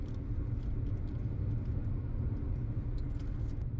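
Steady road and engine rumble of a car driving on a highway, heard from inside the cabin, with light scattered clicks and rattles on top.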